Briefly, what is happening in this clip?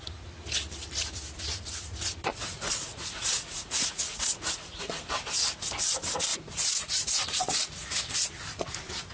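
Paint being brushed onto a rough cement surface.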